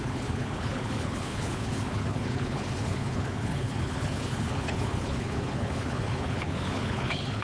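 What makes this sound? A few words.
cleaver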